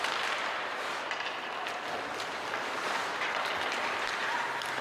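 Ice hockey play in a rink: skates scraping the ice and a few sharp clacks of sticks on the puck, over a steady wash of arena noise.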